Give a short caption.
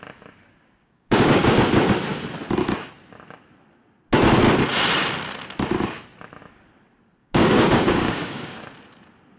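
128-shot, 30 mm calibre Klasek Pyrotechnology 2020 fireworks cake firing. A few sharp shot reports come first.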